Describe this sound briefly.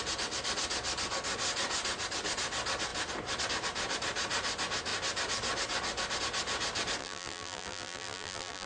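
Hand sanding of a plastic scale model's saucer edge with coarse sandpaper: rapid, steady back-and-forth scratching strokes, working down a hard seam line left by glue.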